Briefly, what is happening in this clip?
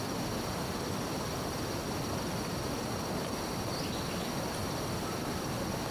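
A steady, high-pitched drone of insects in the grass.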